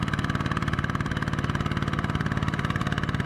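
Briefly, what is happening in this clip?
Kubota ZT155 single-cylinder diesel engine of a two-wheel power tiller running steadily as it pulls a loaded trailer through sticky mud.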